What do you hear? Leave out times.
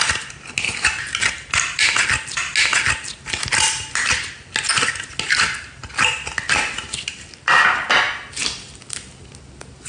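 Slime being mixed and squished: irregular sticky clicks, pops and crackly squelches.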